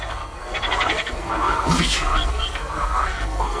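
Frogs croaking in a night-time ambience, with a rapid pulsed croak about a second in and a few short chirps later. A man briefly speaks one word about two seconds in.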